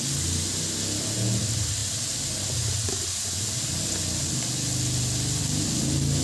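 Engine of a three-wheeled motor vehicle running and growing louder toward the end. Under it, food sizzles steadily in a wok.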